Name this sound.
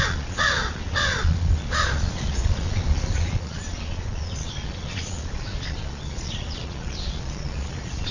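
crow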